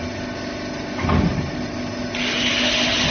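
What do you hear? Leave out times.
CNC tube bending machine running, with a steady motor hum.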